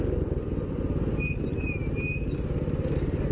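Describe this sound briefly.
Mini bike's small 196cc single-cylinder engine running steadily under way, with a CVT torque-converter drive.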